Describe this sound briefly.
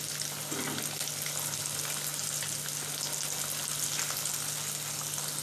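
Breadcrumbed egg chop deep-frying in hot oil in a metal kadai: a steady sizzle with fine crackling as hot oil is ladled over its top with a perforated metal spoon, which keeps the crust from splitting.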